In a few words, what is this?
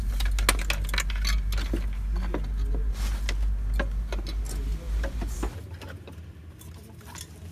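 plastic housing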